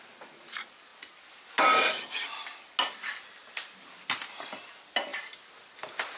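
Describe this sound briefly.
Kitchen prep sounds: irregular knocks and clinks of a knife, cutting board and cookware as raw lamb is handled.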